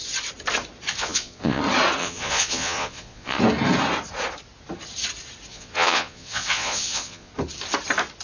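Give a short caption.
Folded construction-paper pennants rustling and scraping as hands slide them along a yarn string and shift them on a tabletop, in irregular short brushes and light knocks.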